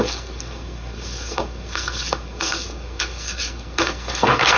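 A deck of animal-spirit oracle cards being shuffled by hand: scattered soft rustles and light card taps, with a louder flurry near the end.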